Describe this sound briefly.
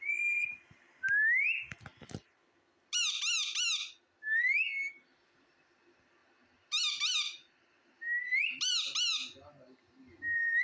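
Indian ringneck parakeets calling: several clear rising whistles alternating with three loud, harsh screeches, with short pauses between calls.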